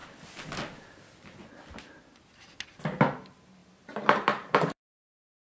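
AA batteries and a plastic battery compartment being handled on a quadcopter's radio transmitter: faint rustles, then two clusters of small clicks and knocks as the cells are pushed into their spring contacts. The sound cuts out completely for about a second near the end.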